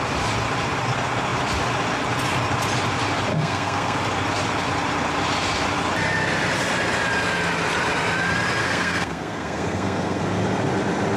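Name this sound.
truck engine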